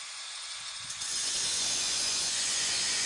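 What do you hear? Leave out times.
Cordless angle grinder cutting through the steel wires of a shopping-cart basket.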